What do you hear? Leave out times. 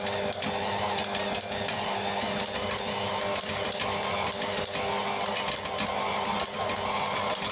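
KitchenAid Artisan stand mixer running steadily, its motor hum carrying a fast, even ticking as the beater turns a soft dough in a glass bowl. This is the butter stage: softened butter is being worked into the dough a few small pieces at a time while the mixer runs.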